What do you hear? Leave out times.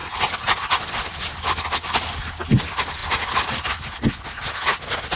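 Gloved hand kneading and squeezing sticky dough in a glass bowl: quick wet squelching and plastic-glove crinkling.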